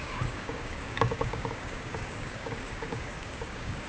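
Footsteps of a person walking on wet pavement, a regular run of soft steps over a steady outdoor background hum, with a sharper click about a second in.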